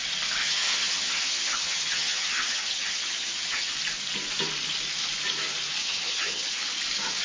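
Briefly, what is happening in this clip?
Floured rockfish fillets frying in hot oil in a cast-iron skillet.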